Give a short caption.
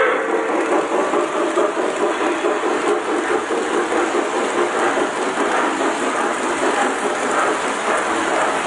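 Lionel O-gauge model train running past on its track, the wheels giving a steady rattling rumble.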